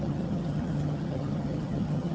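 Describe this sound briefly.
Cabin noise inside an Airbus A380 on its approach to landing: a steady low rumble with a faint steady hum held throughout, and a few faint clicks.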